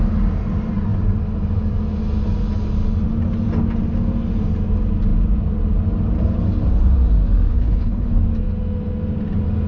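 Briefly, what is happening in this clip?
Excavator's diesel engine running steadily under working load, its note wavering slightly, with a few short knocks and rattles.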